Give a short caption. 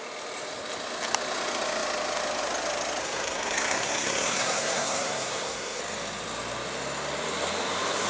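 Ford hatchback's engine changing pitch as it pulls away and drives along a street.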